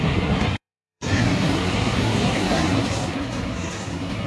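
Running noise of a Siemens SD160 light rail car heard from inside the car: a steady low rumble of wheels on rail. The sound cuts out completely for a moment about a second in, then carries on, a little quieter near the end.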